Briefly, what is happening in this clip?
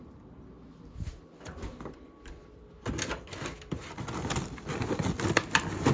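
Cereal and milk being poured into a plastic bowl.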